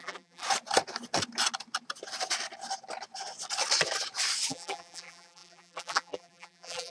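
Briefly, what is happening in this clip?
Stiff cardstock being handled and folded by hand: irregular crackling, scraping and tapping of the paper as the flaps of a box are worked into place.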